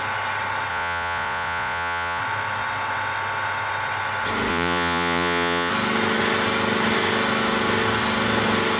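Electric bench buffer running steadily, its felt polishing wheel spinning with a hum and hiss. About halfway in, the sound grows louder, with a deeper hum and more hiss, as a steel knife blade is worked against the wheel with white polishing compound to bring up a mirror finish.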